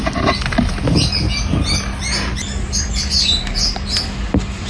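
Hands working a paddle shifter's cord and plastic connector through a hole behind a car steering wheel: small handling clicks and rustles with brief high squeaks, and one sharp click near the end. A low steady hum runs underneath.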